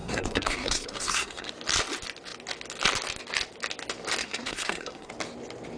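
Foil wrapper of a Topps baseball card pack being torn open and crinkled by hand: a dense run of irregular crackles and rips that tails off near the end.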